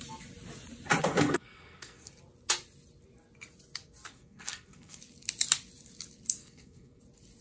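A loud rustle just over a second in, then scattered sharp crinkles and clicks of syringe and needle wrappers and syringes being handled over a steel instrument tray, under a faint steady hum.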